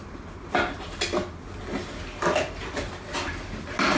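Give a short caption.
Whirlpool front-load washer running a cycle, with irregular clicks and knocks over a faint low hum.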